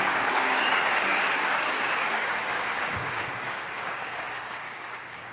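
Audience applauding, loud at first and fading away steadily over several seconds.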